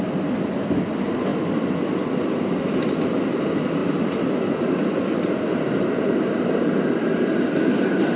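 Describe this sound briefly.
Inside a moving R32 subway car.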